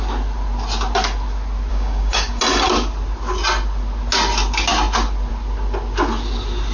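Compact discs being handled in the open disc tray of a Schaub Lorenz SL2006 DVD player: a string of light plastic clicks and taps as one disc is lifted out and another laid in, loudest about three seconds in.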